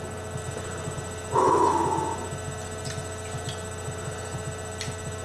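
Steady electrical hum, with a brief pitched vocal-like sound about a second in and a few faint light clicks.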